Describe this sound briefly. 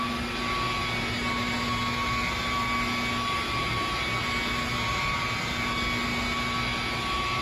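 Electric rotary polisher with a white foam waffle pad running at a slow, steady speed of about 1800 RPM, working cutting compound into a painted car door. It gives a steady motor whine that holds its pitch.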